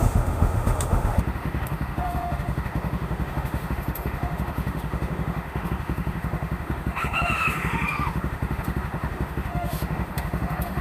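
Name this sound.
rooster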